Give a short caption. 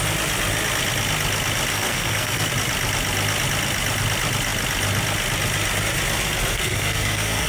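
Armstrong Siddeley Sapphire 346 straight-six engine idling steadily on a test stand.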